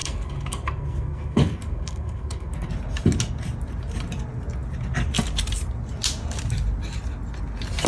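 Plastic and sheet-metal clicks and knocks from an HP LaserJet Pro 400 M401dn fuser unit being handled as its plastic lock is fitted back on, with a few sharper knocks and the loudest near the end.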